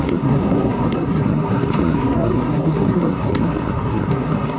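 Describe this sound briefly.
Steady low rumble of wind rushing over a handlebar-mounted GoPro camera and road vibration from a moving bicycle.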